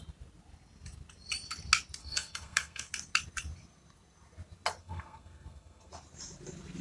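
Light metallic clicks of a miniature steel cup and spoon tapping against a small steel bowl as flour is tipped in: about ten quick clicks over two seconds, then a single tap about a second later.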